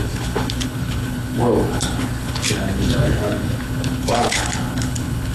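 A few short exclamations, "whoa" and "wow", over a steady low room hum, with scattered small sharp clicks and handling noises in between.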